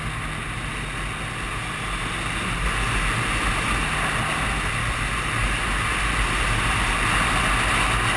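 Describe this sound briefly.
Suzuki Katana 750's inline-four engine running while riding, under steady wind rush over the helmet-mounted microphone.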